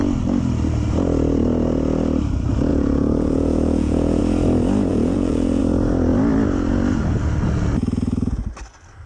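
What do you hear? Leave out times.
Dirt bike engine running under way on a trail, its pitch rising and falling with the throttle.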